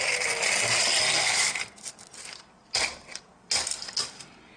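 Loose gravel crunching and rattling as a toy car is pushed through it for about two seconds, followed by three separate sharp clicks of stones and toy.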